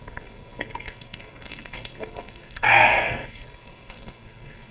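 A person eating: small wet clicks and chewing sounds, with one louder noisy burst lasting under a second about three seconds in.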